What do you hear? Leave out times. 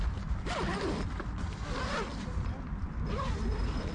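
A tent's door zipper being drawn open from inside in a few short pulls, with the tent's nylon fabric rustling as the flap is pushed aside.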